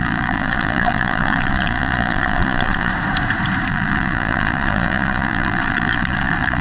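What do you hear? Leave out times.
Muffled underwater ambience picked up by a submerged camera.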